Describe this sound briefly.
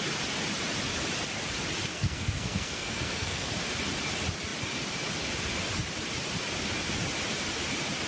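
Wind rushing steadily through a rainforest canopy, the leaves making a dense roar, with low rumbling gusts.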